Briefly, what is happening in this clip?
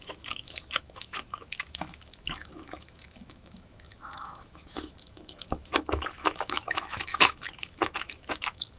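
Close-miked wet chewing of raw oyster and salmon roe: a dense, continuous run of small sticky clicks and squelches from the mouth.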